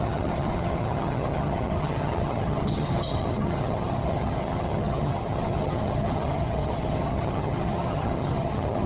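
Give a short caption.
ED4M electric commuter train running at speed, heard from inside the carriage: a steady rumble of wheels and running gear.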